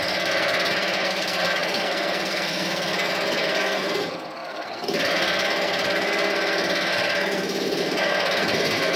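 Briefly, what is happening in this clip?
Whiting Quickwork belt-driven power hammer running and rapidly hammering a 16-gauge sheet-metal panel into shape.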